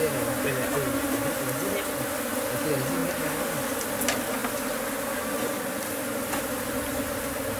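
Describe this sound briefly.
Honeybee colony in an opened wooden box hive, buzzing steadily with a dense, even hum.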